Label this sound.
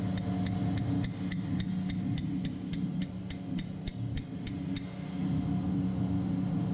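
hammer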